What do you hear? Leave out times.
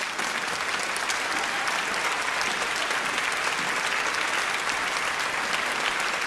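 Concert-hall audience applauding.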